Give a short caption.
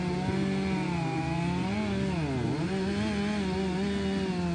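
Chainsaw running and cutting into a wooden log, its engine note rising and falling as the throttle is worked through the cut.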